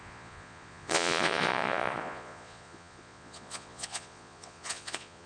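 A single shot from a .308 Winchester Savage 10 bolt-action rifle about a second in, its report ringing out and fading over about a second. A few seconds later, a handful of short metallic clicks as the bolt is worked.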